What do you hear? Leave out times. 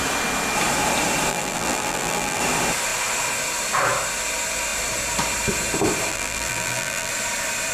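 Steam hissing steadily from a commercial rice-cake steamer, with a few short knocks of wooden steaming frames and metal trays.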